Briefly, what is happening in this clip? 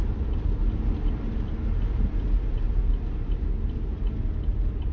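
Inside a car in the rain: steady road and engine rumble while driving, dying away as the car slows to a stop.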